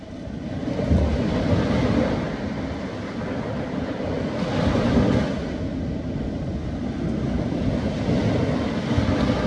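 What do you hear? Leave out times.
Small ocean waves breaking on a sandy beach and washing up the shore.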